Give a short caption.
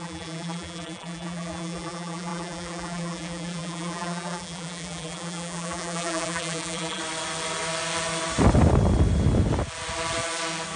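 Quadcopter drones hovering, their propellers giving a steady buzzing hum with many evenly spaced overtones that waver slightly in pitch.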